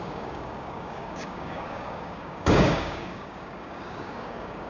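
A single sharp thump about two and a half seconds in, dying away within half a second, over a steady low hum.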